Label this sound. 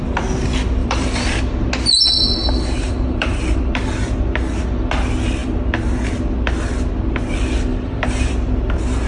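scraping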